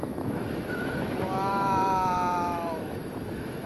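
Wind rushing over the camera microphone in flight under a tandem paraglider. About one and a half seconds in, a person lets out one long vocal call that falls slightly in pitch.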